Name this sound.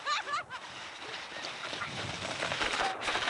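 children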